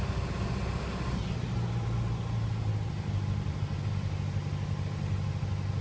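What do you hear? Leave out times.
Piper PA-28's single piston engine and propeller droning steadily, heard from inside the cabin.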